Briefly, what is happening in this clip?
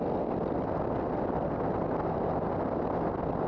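Steady wind rush on a helmet-mounted microphone as a 2007 Triumph America cruiser rides at a constant speed. The 865cc parallel-twin engine drones evenly underneath the wind.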